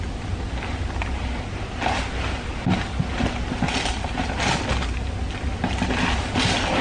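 Handling noises: one sharp knock about two and a half seconds in, then several short rustles, over a low steady hum.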